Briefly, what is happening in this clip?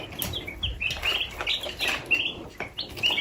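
A brooder full of five-day-old chicks peeping.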